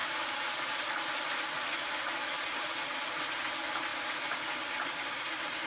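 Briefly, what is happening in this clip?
Food sizzling steadily in a frying pan on a stove.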